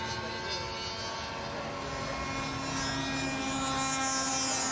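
Small glow-fuel engine of a radio-controlled model floatplane droning steadily in flight, getting louder about three to four seconds in as the plane comes nearer.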